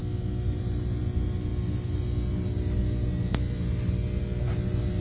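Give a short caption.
Ship engine room machinery running steadily: a deep, even hum with several steady tones above it, and a few sharp clicks.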